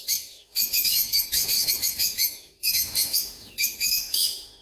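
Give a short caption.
Small birds chirping.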